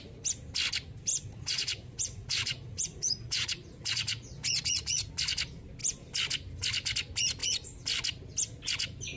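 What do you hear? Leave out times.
Cucak cungkok, a leafbird, singing its 'tembakan'.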